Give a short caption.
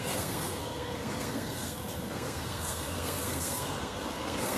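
Double-stack intermodal freight train passing close at speed: the steady rumble and rattle of the cars, with the wheels clicking irregularly over the rail joints.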